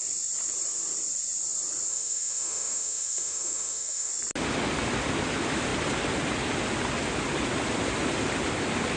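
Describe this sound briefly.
Steady high-pitched insect drone from insects singing.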